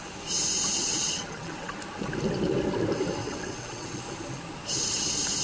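Scuba diver breathing through a regulator, heard faintly through the camera's underwater housing. There is a hissing inhale about half a second in, then a low rush of exhaled bubbles around two and a half seconds in, then another hissing inhale near the end.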